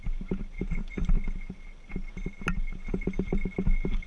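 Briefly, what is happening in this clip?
Mountain bike rolling over a rough dirt single-track: steady irregular rattling and knocking as the bike and camera jolt over bumps, over a low rumble, with a bear bell jingling along.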